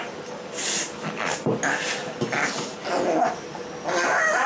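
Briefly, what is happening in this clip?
African grey parrot making short squawks and hissing noises.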